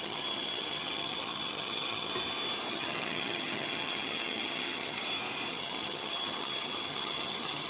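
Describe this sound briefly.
Electric hand mixer running, its beaters churning cake batter in a glass bowl, a steady motor whine that wavers slightly in pitch over a whirring noise.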